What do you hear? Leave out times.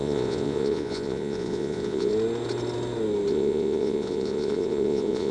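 Multiplex EasyStar model plane's electric motor and propeller.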